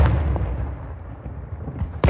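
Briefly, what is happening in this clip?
Fireworks shells bursting.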